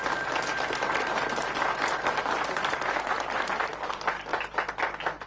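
Audience applauding, the dense clapping thinning out to separate claps near the end.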